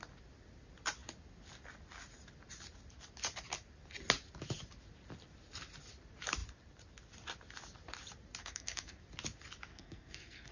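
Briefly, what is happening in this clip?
Thin clear plastic photocard sleeves crinkling and rustling as trading cards are slid in and out of them and handled, with small irregular clicks and crackles; faint.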